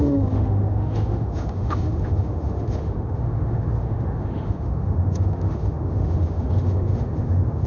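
Young guinea pigs rustling in hay and nibbling feed pellets: scattered small clicks and crackles over a steady low rumble. A short low call fades out about half a second in.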